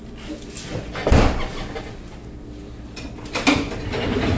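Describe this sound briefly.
A wooden spoon stirring broth in a stainless-steel stockpot, working butter into the liquid.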